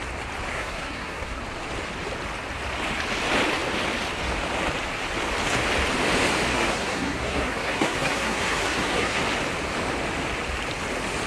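Strong wind gusting over the microphone, a rushing noise that swells about three and a half seconds in and stays up.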